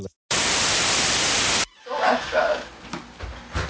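A burst of static hiss, about a second and a half long, that cuts in and off abruptly between two short drop-outs of dead silence. After it come faint voices and a few light clicks.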